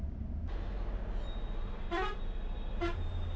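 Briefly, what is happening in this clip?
Bus on the move with a steady low engine and road rumble.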